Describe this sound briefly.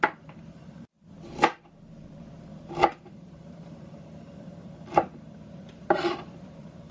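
Kitchen knife chopping bell pepper and broccoli on a plastic cutting board.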